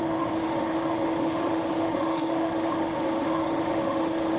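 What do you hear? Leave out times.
Thiel Duplex 158 milling machine running steadily as its Wohlhaupter UPA5 boring head turns in a plastic lawn-mower bearing seat, boring it out. The machine gives a constant hum made of several steady tones.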